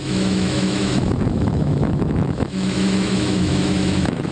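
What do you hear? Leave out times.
Gaui 330X-S quadcopter's electric motors and propellers buzzing in flight, the pitch rising and falling with the throttle, with wind noise on the onboard microphone.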